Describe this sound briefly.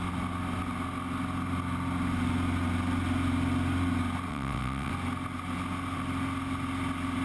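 Extra 200 aerobatic plane's four-cylinder Lycoming engine and propeller droning steadily, heard from the cockpit, with the loudness dipping slightly a few times as the plane manoeuvres.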